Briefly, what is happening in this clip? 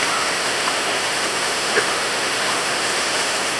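Strips of dough deep-frying in hot canola oil in a cast iron skillet, a steady bubbling sizzle. A few light metal clicks from the wire tongs turning the pieces.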